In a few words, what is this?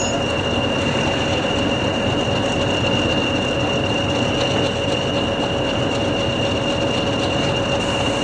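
train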